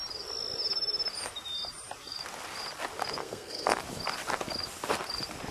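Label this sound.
cricket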